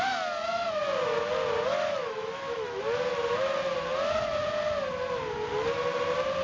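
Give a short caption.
Whine of a Walkera F210 FPV racing quadcopter's motors and propellers in flight, heard from its onboard camera.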